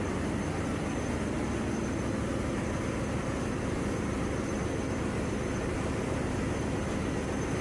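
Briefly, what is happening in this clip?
Loud, steady engine-room machinery noise from running marine diesel engines: a dense, even drone with a low hum.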